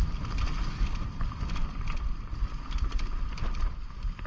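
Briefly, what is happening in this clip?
Mountain bike riding a dirt singletrack: wind buffeting the microphone and a steady rumble of tyres over rough ground, with many sharp rattling clicks from the bike over bumps and a steady high hum.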